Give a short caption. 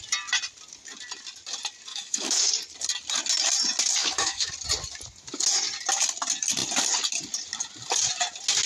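Steel plate armour clanking and rattling as two armoured fighters move and grapple, with irregular sharp metallic strikes of swords on plate.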